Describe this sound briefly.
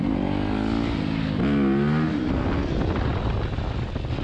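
Dirt bike engine heard from the rider's own bike, its revs climbing and dropping back several times as it rides along the road.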